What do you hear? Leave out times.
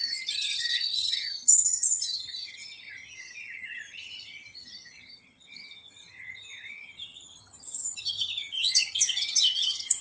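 Common nightingale singing.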